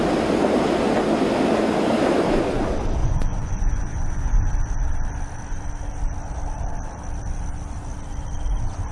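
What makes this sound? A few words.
cane train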